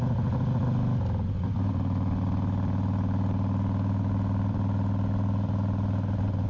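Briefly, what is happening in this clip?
2001 Harley-Davidson Road King's Twin Cam 88 V-twin engine running under way.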